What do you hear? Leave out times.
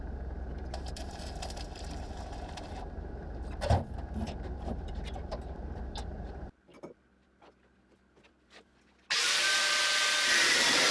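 Welded scrap-metal windmill spinning over a steady low hum, its loose metal parts giving a sharp clink now and then.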